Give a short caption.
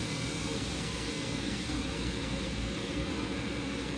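Steady engine rumble of street traffic.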